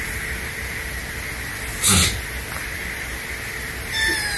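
A black kitten gives a faint, high mew near the end. About two seconds in there is one short, sharp burst of noise, the loudest thing here.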